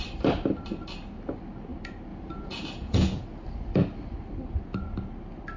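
Knocks of dishes on a wooden tabletop as red ceramic bowls and a glass beer mug are handled. Three sharp knocks: the loudest about half a second in, the others about three and four seconds in.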